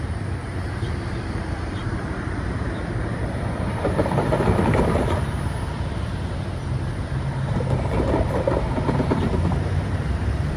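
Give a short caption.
Road vehicles driving across the railroad grade crossing.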